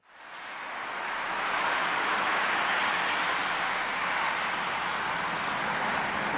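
Steady rushing cabin noise inside a Haramain high-speed train carriage, fading in just after the start.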